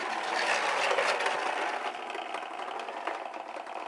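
Plastic toy bubble lawn mower pushed over concrete, its wheels and mechanism making a fast, steady rattling clatter, loudest in the first couple of seconds.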